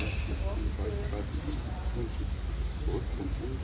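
Indistinct talking of several people in a large, echoing hall, over a steady low rumble. A brief high tone sounds just after the start.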